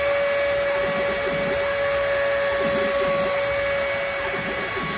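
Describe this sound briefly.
Old Dremel rotary tool running as the spindle of a home-built CNC mill during a facing cut, a steady high whine.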